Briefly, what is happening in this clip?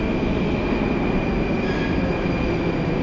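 Moscow metro 81-740 Rusich train approaching through the tunnel and pulling into the station.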